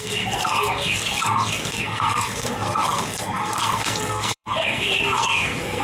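Wet squelching of a hand squeezing and kneading chopped skunkvine leaves into a paste in a steel bowl, in an even rhythm of about one squeeze every second or less. The sound cuts out briefly about four and a half seconds in.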